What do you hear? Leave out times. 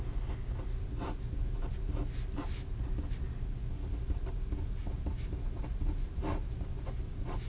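Pen writing on paper: irregular short scratching strokes as figures and symbols are written.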